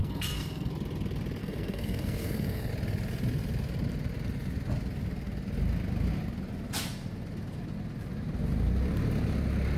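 Street traffic: a heavy vehicle's engine running, with two short hisses, one near the start and one about seven seconds in. Near the end an engine note builds and rises in pitch as a vehicle pulls away or passes close.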